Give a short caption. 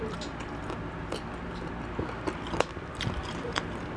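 Close-miked chewing of crispy fried field frog, with irregular crunches and mouth clicks.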